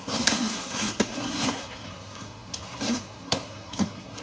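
A rice paddle stirring rice in coconut milk and water inside a rice cooker's inner pot: liquid sloshing, with a few sharp knocks of the paddle against the pot.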